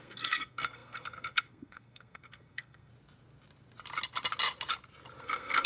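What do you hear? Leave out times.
Hard plastic clicking and rattling in several short bursts as two yellow plastic duck-shaped toy wagons are handled and pressed together to snap them into a train.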